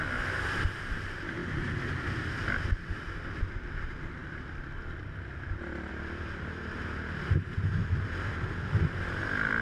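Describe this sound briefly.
Dirt bike engine revving up and easing off again and again as it is ridden round a motocross track, heard muffled from a helmet-mounted action camera. The rev rises several times, with a steady low rumble under it.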